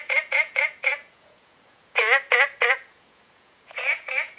Frogs chirping, Ecological pool
Zoom H2n MS+XY